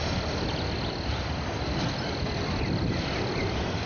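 Autorack freight cars rolling slowly past, their steel wheels rumbling on the rails with occasional clunks, the loudest about three seconds in.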